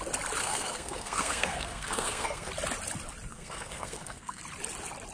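Shallow floodwater sloshing and trickling as it is stirred, over a steady outdoor hiss.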